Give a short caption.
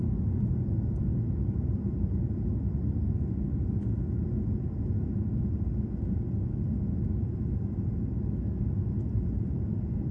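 Airbus A220-300's Pratt & Whitney PW1500G geared turbofans heard from inside the cabin, spooling up to takeoff thrust.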